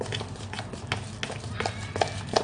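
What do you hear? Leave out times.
Wooden spoon stirring thick cake batter in a plastic bowl: irregular clicking and knocking of the spoon against the bowl, over a steady low hum.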